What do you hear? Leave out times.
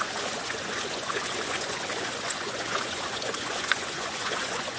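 Fast river water rushing over rocks: a steady, even rush of white water.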